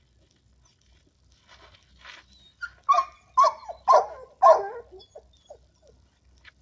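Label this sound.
dog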